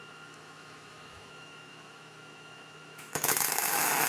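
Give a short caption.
MIG welder tack welding steel washers together.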